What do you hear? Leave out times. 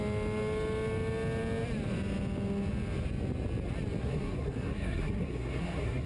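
2006 Suzuki GSX-R 750's inline-four engine running hard, heard from the bike itself.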